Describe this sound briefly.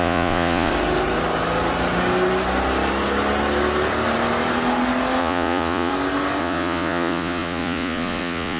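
Ford BF Falcon XR6's naturally aspirated Barra inline-six under load on a hub dyno. It is a baseline power run on the factory intake manifold.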